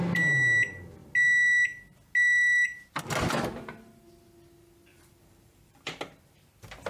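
Microwave oven running with a low hum that winds down as the timer hits zero, then three long beeps, about one a second, signalling the end of the cook time. The door then opens with a loud clunk, and a couple of short clicks follow near the end.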